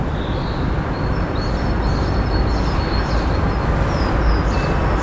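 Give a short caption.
City street ambience.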